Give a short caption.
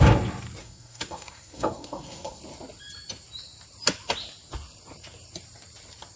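Oil palm fruit bunches landing on a heaped truck load as they are pitched up on spiked poles.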